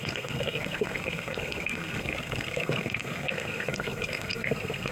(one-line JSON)
{"title": "Eastman Hall, Ithaca, NY, USA - Stream droplets", "date": "2021-02-17 13:00:00", "description": "Flowing and dripping water caused by snow melt near Eastman Hall, footsteps in the snow and muffled voices can be heard\nRecorded with a hydrophone", "latitude": "42.42", "longitude": "-76.49", "altitude": "278", "timezone": "America/New_York"}